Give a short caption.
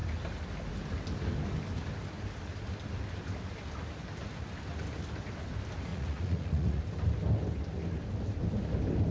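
Thunderstorm: rain falls steadily, with scattered drops ticking, under low rolling thunder that rumbles almost without a break.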